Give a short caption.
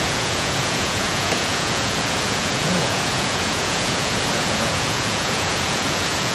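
A steady, even rushing noise, like running water, holds at one level throughout.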